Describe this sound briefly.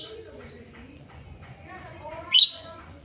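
Lovebird giving short, shrill, high-pitched calls.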